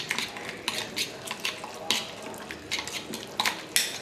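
A hand mixing boneless chicken strips with egg white and cornflour in a glass bowl: irregular wet squelches and clicks.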